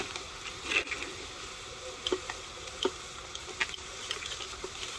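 A few light metallic clicks and clinks at irregular intervals, the sharpest about a second in, from the steel puller block, bolt and nut of a supercharger pulley removal tool being snugged back up by hand.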